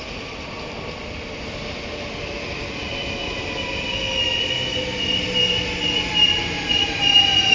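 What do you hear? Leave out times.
NS VIRM double-deck electric multiple unit running in along the platform: several traction-motor whines slide down in pitch as it slows, over the rumble of its wheels on the rails.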